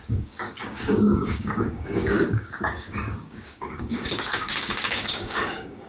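Small dogs growling and grumbling at each other as they wrestle in play. About three and a half seconds in comes a louder burst of scratchy noise, then it quiets down near the end.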